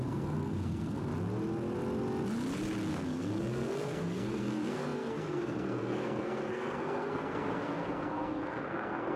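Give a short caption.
Gasser drag cars' engines running loud, revved up and down again and again in rising and falling sweeps over a steady engine drone.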